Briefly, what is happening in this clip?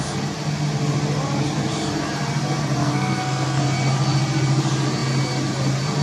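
Steady low hum of machinery in a CNC machining workshop, with a few faint steady tones above it.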